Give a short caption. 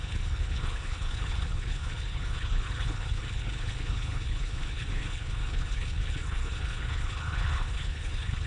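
Suzuki GS500E's parallel-twin engine running steadily at road speed, mixed with constant wind and road noise.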